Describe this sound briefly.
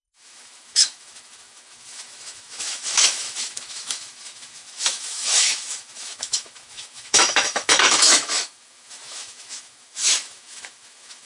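Sheet-metal frame and LCD panel of a monitor being handled and taken apart: irregular clicks, clacks and short scraping rattles.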